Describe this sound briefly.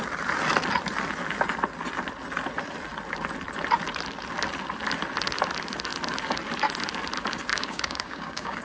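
Bicycle tyres rolling over a gravel path: a steady crunching crackle, full of small ticks from the stones.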